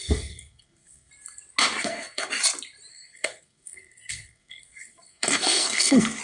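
Kitchen utensil working cream onto a cake: a few short scrapes and knocks against a bowl or plate with pauses between, the sharpest a knock a little over a second in and a longer scrape about five seconds in.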